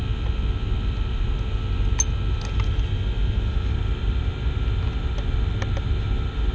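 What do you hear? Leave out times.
Steady drone of running machinery: a low rumble with several steady tones above it. A few light clicks of small parts being handled break through.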